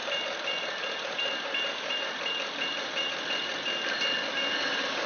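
Railroad grade-crossing warning bell ringing in quick, evenly spaced strokes as the crossing signals flash for an approaching train.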